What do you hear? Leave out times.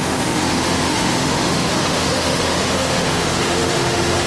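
Kubota DC-105X combine harvester's diesel engine and threshing machinery running steadily under load, a loud even drone, as the machine cuts rice in a flooded, muddy paddy.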